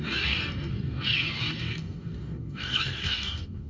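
Fishing reel working against a hooked bass in three short bursts, each under a second, over a low steady rumble.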